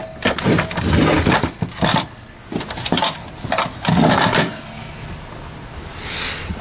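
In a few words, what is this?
boombox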